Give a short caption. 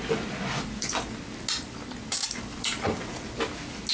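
Close-miked eating sounds: repeated bites and chewing of corn on the cob, with many short wet mouth clicks and smacks.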